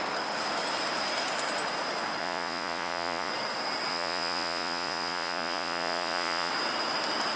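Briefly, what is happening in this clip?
TTC Flexity Outlook streetcar running past amid city traffic noise.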